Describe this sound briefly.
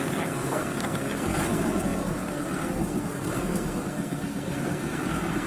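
Diesel engine of a light flatbed truck carrying a mini excavator, running steadily as the truck pulls away.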